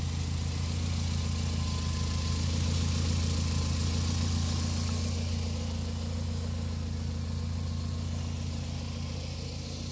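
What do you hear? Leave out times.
Honda Civic EM1's four-cylinder engine idling steadily.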